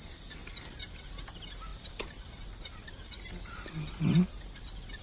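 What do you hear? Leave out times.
Night insects chirring in a steady high-pitched drone.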